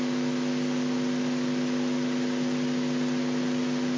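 Steady electrical hum with a hiss: mains hum made of several fixed low tones under an even background hiss, the noise floor of the voice recording.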